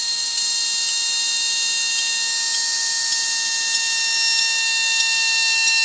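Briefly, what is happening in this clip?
Electric pressure-washer pump running steadily, forcing water into a hydroforming press to bulge a steel handpan shell.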